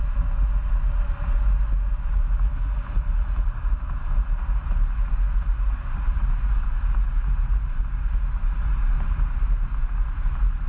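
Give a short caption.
Tuned, DPF- and EGR-deleted 3.0 L V6 turbodiesel of a 2015 Jeep Grand Cherokee EcoDiesel heard through its exhaust while driving, with a heavy wind rumble on the microphone.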